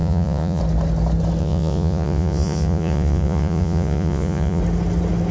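Mobile starting-gate car driving, its engine and road noise a steady low drone with a constant hum, heard from inside the cabin.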